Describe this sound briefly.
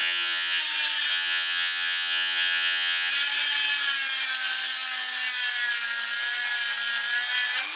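Handheld rotary tool with a small grinding stone, its motor whining steadily as it grinds a steel knife blank.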